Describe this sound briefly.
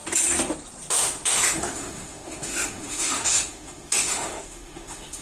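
Steel ladle stirring gravy in a metal kadhai, clanking sharply against the pan several times with softer scrapes in between.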